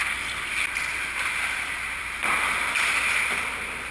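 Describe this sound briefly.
Ice hockey skate blades scraping and carving on the ice, with sharp clacks of sticks and puck now and then.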